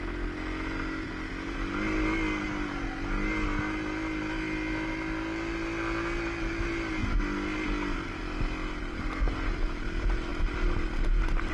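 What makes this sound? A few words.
motorcycle engine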